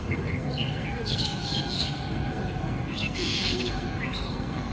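Birds chirping: a few short, high calls and trills in separate bursts.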